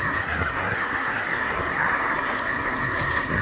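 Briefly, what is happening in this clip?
Fast-flowing river water rushing steadily.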